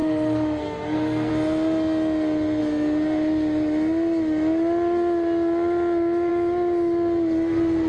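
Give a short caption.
Honda CBR600's inline-four engine held at high revs during a burnout, the rear tyre spinning against the asphalt.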